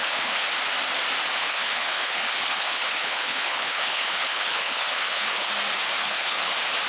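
Steady rush of a waterfall, water pouring down a stepped rock face and splashing onto the boulders below.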